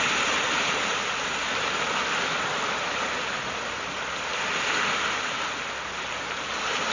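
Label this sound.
sea waves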